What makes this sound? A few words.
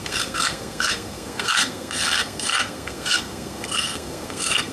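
palette knife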